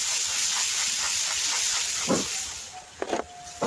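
Peacock shaking its fanned train, a loud steady rustling hiss that fades out about three seconds in. A few short thuds follow near the end.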